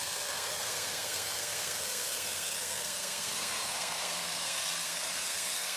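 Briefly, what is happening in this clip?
Twin turboprop engines of Cal Fire S-2T air tankers.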